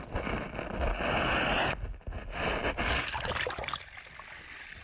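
Shallow seawater sloshing and rushing around an action camera held just under the surface, with a heavy low rumble. The noise drops away sharply about four seconds in as the camera comes up out of the water.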